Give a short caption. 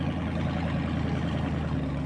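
Motorboat engine running steadily, a low even drone that holds without breaks.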